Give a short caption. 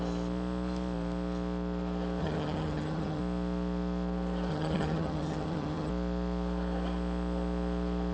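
Loud, steady electrical mains hum: a low buzz with a stack of overtones.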